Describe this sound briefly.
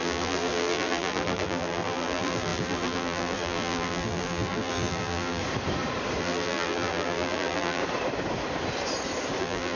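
Double-stack container freight train rolling past close by: a steady rumble and clatter of wheels on rail, with high-pitched wheel squeal coming and going as the cars round the curve.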